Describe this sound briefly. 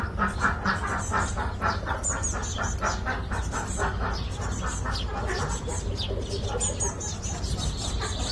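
Small songbirds, house sparrows and greenfinches at a seed feeder, chirping and twittering in many short high calls, with domestic hens clucking in the background.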